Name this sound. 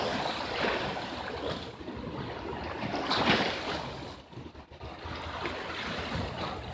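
ocean waves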